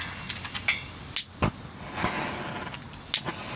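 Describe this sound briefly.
Takei 501A kerosene pressure burner being lit.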